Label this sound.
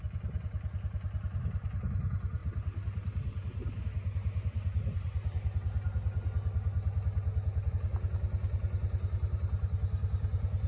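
UTV engine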